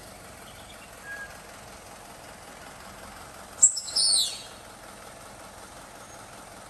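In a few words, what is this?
ambient noise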